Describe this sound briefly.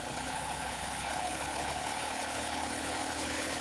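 Small portable generator engine running steadily under the pull of an AC stick welder, its low note shifting as the load changes. Over it.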